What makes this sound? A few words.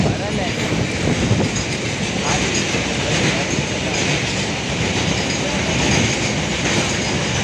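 freight train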